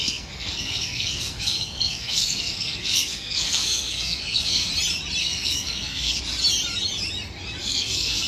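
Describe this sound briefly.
Wild lorikeets and other wild birds chattering in a dense, continuous high-pitched chorus.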